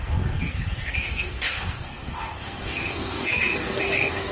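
Outdoor hillside ambience: scattered short high chirps of small creatures over a low rumble that is strongest at the start, with one sharp click about one and a half seconds in.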